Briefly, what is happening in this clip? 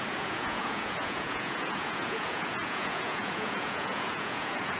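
Hot spring water rushing steadily over the travertine cascades and pools of Saturnia's thermal falls.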